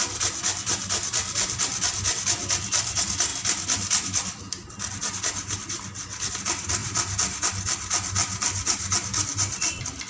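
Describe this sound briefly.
Peeled cucumber being grated by hand on a metal box grater.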